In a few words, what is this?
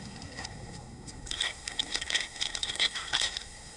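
underwater camera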